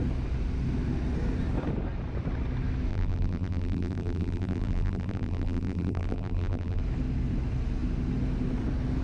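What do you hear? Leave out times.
Small high-wing propeller airplane's engine and propeller droning steadily, heard from inside the cabin in flight, with wind noise on the microphone.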